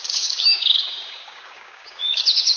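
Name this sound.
songbird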